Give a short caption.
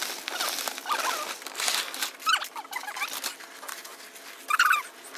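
Sped-up audio: short, squeaky, high-pitched snippets of chattering voices, with the grainy rustle of potting soil being poured from a bag and worked by hand in a plastic pot.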